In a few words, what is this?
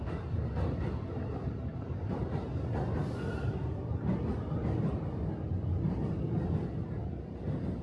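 train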